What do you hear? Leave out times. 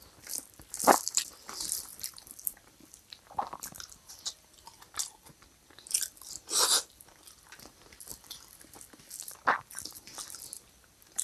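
A person eating rice and curry by hand, with close mouth sounds: chewing, wet smacks and clicks in scattered short bursts separated by quiet gaps.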